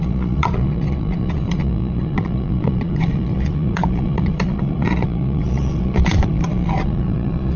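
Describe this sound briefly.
Irregular small clicks and taps of hands handling a plastic cable tie against a desk lamp's metal shade and plastic parts.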